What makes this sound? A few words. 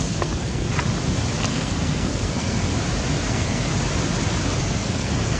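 ambient noise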